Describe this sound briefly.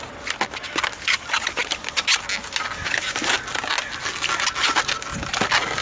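Long latex modeling balloon being tied and twisted by hand: irregular rubbing, crackling and short squeaks of the rubber.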